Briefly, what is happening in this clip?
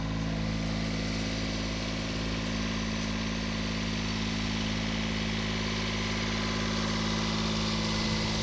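Bobcat S70 skid-steer loader's small three-cylinder diesel engine running steadily while the loader drives and lifts its bucket.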